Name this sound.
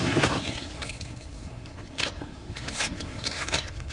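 toilet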